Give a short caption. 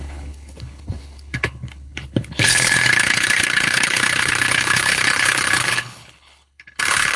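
Impact wrench hammering off the nuts of a military beadlock wheel ring.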